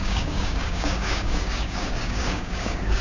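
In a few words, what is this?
whiteboard eraser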